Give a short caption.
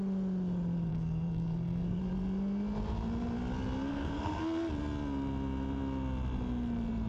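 Racing superbike engine at full race pace, heard from a camera on the bike's fairing: the engine note climbs and falls again and again.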